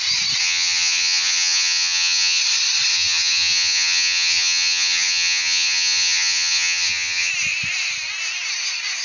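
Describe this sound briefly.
Many birds calling at once, a dense, continuous high chatter.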